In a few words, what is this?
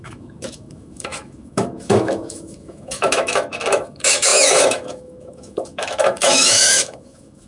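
impact driver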